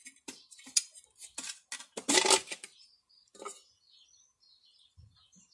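Clicking and clattering of a Pedrollo jet pump's loose impeller and diffuser being worked out of the pump housing by hand, loudest about two and a half seconds in. The impeller's retaining nut is missing.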